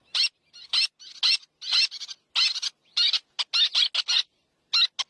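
Small terns calling: a quick series of short, sharp, high-pitched calls, two to three a second, with a brief pause about four seconds in.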